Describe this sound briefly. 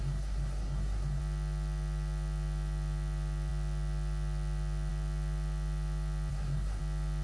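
Steady electrical mains hum with a stack of overtones, unchanging in level, from the sound system's audio feed.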